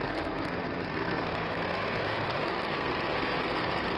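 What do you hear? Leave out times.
Gas snow blower's small engine running steadily while its auger throws snow.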